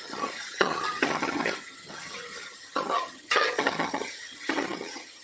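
A metal spatula stirs and scrapes sliced onions and shallots around a large aluminium pot, making repeated rasping strokes about one or two a second against the metal. Under the strokes is the light sizzle of the onions frying in coconut oil.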